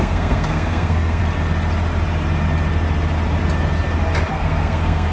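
Truck-mounted crane's diesel engine running at a steady pitch while it holds a suspended floating dock, with a few faint ticks over it.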